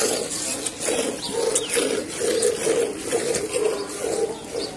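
Cow being milked by hand: alternating squirts of milk hitting the foamy milk in a steel bucket, in an even rhythm of about three squirts a second.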